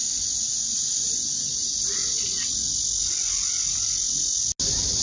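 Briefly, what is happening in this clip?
Steady high-pitched drone of summer insects in the trees.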